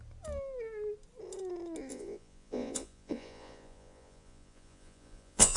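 A cat meowing two or three times, each call falling in pitch, the last one short. A sudden loud noise comes near the end.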